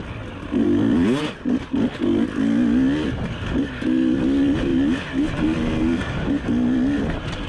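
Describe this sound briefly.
Enduro dirt bike engine revving up and down as it is ridden hard on a trail.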